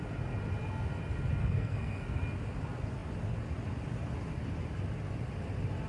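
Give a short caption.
Steady low rumble of road traffic and idling vehicles at a railroad crossing.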